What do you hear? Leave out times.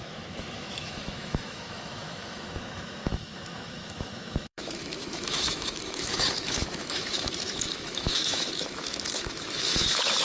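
Camp cooking at a backpacking canister stove: a spoon clinking and scraping in a metal pot.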